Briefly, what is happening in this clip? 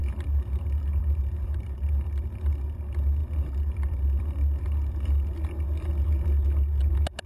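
Mountain bike ridden over dirt singletrack, heard through a bike-mounted action camera: a loud, steady low rumble of wind and trail vibration, with a handful of sharp knocks as the bike jolts over bumps.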